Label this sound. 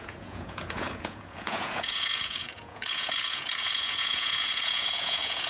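coffee grinder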